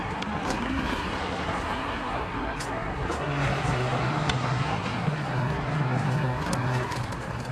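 Steady outdoor road-traffic noise and rumble, with a low engine hum joining about halfway through. A thump at the very end as a car door shuts, and the noise drops away.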